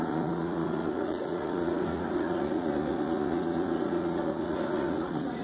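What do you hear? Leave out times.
Crown Supercoach Series II school bus's diesel engine heard from inside the bus.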